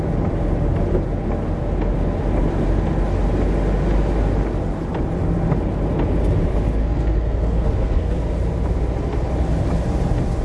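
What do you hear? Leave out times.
Steady engine and road rumble inside a moving car's cabin while driving.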